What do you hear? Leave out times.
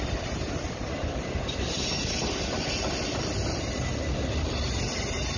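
Double-stack intermodal freight cars rolling past: a steady low rumble of steel wheels on rail, with a high wheel squeal that swells and fades several times.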